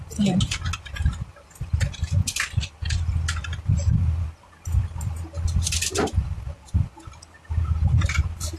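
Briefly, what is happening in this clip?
Irregular low bumps and scattered small clicks, handling noise close to the microphone.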